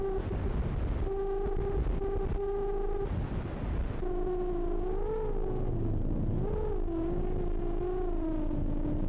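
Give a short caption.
Electric motor and propeller of a small FPV aircraft in flight: a steady buzzing whine with overtones.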